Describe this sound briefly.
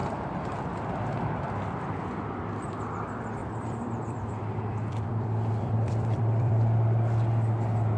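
Footsteps crunching and snapping through dry brush and leaf litter, with scattered handling clicks over a steady outdoor background.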